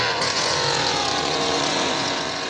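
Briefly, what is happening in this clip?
An engine running loud and revving, its pitch shifting up and down.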